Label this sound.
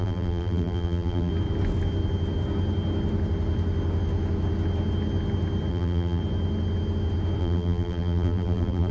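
diesel locomotive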